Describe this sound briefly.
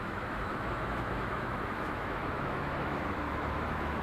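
Steady outdoor city ambience: a continuous wash of distant traffic noise rising from the streets below.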